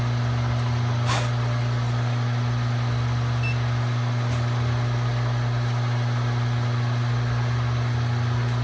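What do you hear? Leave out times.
Grizzly G0704 milling machine's spindle running steadily with a constant hum.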